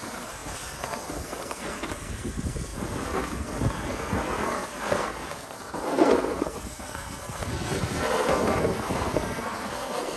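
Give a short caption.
Wind rushing over the microphone of a snowboarder riding downhill, with the board's edge scraping over packed snow.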